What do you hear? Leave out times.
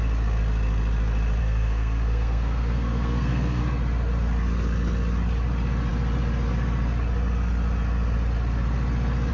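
Zetor tractor's diesel engine running steadily under load while ploughing, heard from inside the cab.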